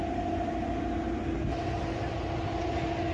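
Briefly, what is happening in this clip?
Diesel bus engine idling steadily, with a steady whine over the engine's noise.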